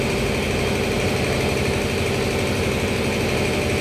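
A motor running steadily, a constant machine hum that does not change in pitch or level.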